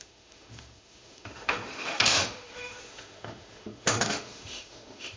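Large steel tailoring shears set down on a cutting table with a metallic clatter and brief ring about two seconds in, followed by a second sharp knock about four seconds in.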